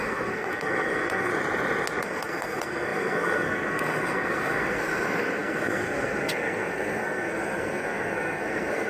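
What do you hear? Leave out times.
Svea 123R brass pressure stove's burner running steadily with a constant roar.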